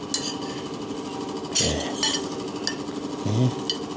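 A spoon clinking against a plate four times while rice is served out, over a steady hum.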